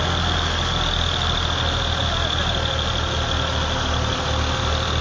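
Tractor diesel engines running steadily at low revs, hauling a trolley loaded with sugarcane along a dirt track; an even low hum that does not rise or fall.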